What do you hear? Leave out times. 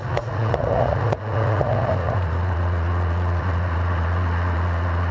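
2016 Subaru WRX's turbocharged 2.0-litre flat-four exhaust while driving, the engine revving up and falling back repeatedly through gear changes.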